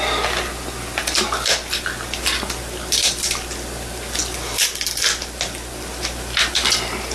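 Cooked lobster shell being cracked and snapped apart by hand: irregular sharp clicks and cracks, a dozen or so scattered through the moment.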